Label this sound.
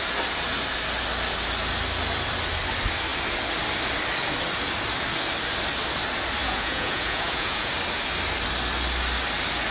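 hair dryer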